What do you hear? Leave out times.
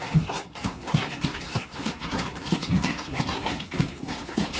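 Pigs feeding on wet cooked bran mash at a trough, grunting, with the slurping and slopping of the mash.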